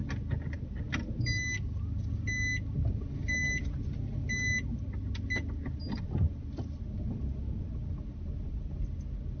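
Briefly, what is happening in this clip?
A car running at low speed while parking, heard inside the cabin as a steady low rumble.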